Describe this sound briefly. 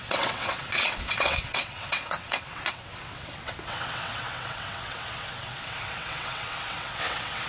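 Snail shells clinking in a metal wok as coarse salt is poured over them.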